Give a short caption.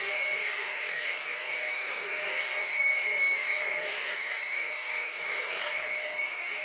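Numatic Henry Quick HEN70 cordless stick vacuum running below full power, its motorised brush head pushed back and forth over carpet. A steady motor whine and rush of suction that swells and eases gently with the strokes.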